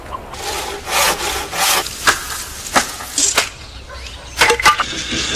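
Wood being cut by hand: a couple of rasping strokes about half a second in, then a series of sharp knocks as a hand tool chops into a wooden stake.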